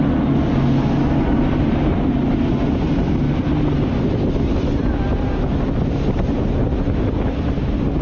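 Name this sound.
motorboat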